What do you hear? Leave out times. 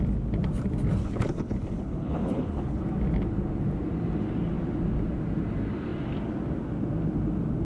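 Road and engine noise inside a moving car's cabin.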